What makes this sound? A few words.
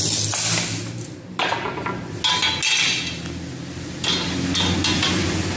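wood handling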